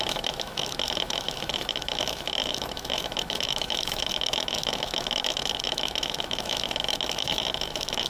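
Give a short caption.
Off-road 4x4 driving on a rough gravel track: the engine running under a steady drone of tyres on loose stones, with frequent knocks and crunches from the bumpy ground.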